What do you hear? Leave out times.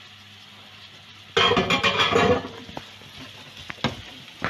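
Chopped onion frying in oil in an enamelled frying pan, with a gentle sizzle under scattered clicks and taps of a spatula against the pan as it is stirred.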